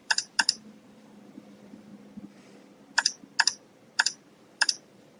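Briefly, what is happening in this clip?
Computer mouse button clicks, short and sharp.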